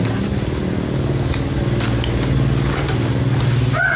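Fresh banana leaves being handled and smoothed, with a few crisp clicks and crackles, over a steady low hum. About four seconds in, a rooster starts crowing loudly.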